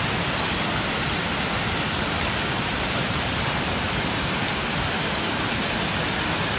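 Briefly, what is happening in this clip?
Leuk waterfall: falling water with a steady, even rush that does not change.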